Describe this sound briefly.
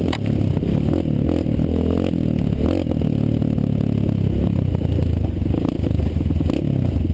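Kawasaki KLX150 dirt bike's single-cylinder four-stroke engine running under the rider.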